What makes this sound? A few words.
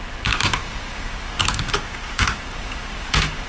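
keyboard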